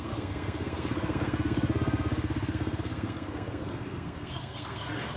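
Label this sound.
motorbike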